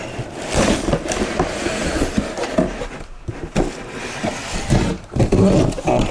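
Cardboard box being opened by hand: lid flaps folded back, with scraping, rustling and irregular knocks of the packaging.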